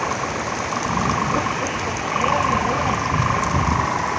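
Heavy rain falling steadily, with a continuous buzzing tone running under it.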